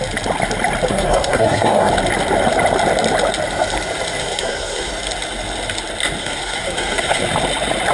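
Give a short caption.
Scuba diver breathing through a regulator underwater.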